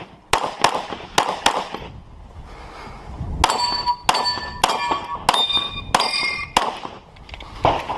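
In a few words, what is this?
pistol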